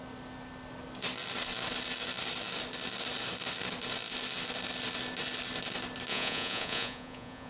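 Electric arc welding a bead around the steel axle sleeve of a concrete mixer's wheel: the arc crackles and sputters steadily for about six seconds, starting about half a second in and stopping shortly before the end. A steady low hum runs underneath.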